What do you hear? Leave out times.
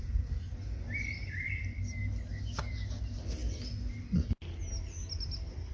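Songbirds chirping now and then over steady low background noise.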